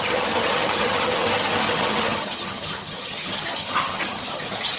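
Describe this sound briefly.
Kitchen sink faucet running, water splashing over hands being washed after handling raw chicken.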